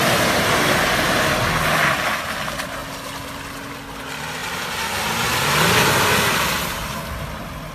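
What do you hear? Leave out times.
Volkswagen Amarok's V6 diesel engine revving up and down as the pickup slides and spins its wheels in mud, with the rush of the tyres churning.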